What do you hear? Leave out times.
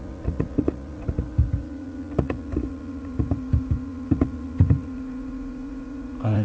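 Computer keyboard keys clicking irregularly as a short name is typed, partly deleted and retyped, over a steady electrical hum.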